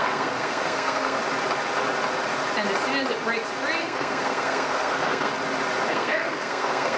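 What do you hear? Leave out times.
Milling machine spindle starting up and running steadily at 600 RPM, spinning an edge finder in the chuck. The sound holds a constant pitch with several fine steady tones.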